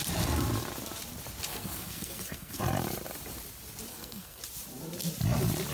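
Lions and a Cape buffalo fighting: deep, rough growls and bellows in short bursts, three times a couple of seconds apart.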